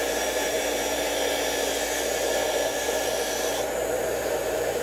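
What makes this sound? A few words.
bench grinder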